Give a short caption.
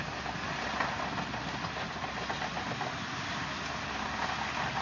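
Shantui crawler bulldozer's diesel engine running under load, with its steel tracks clanking continuously as it pushes crushed rock gravel.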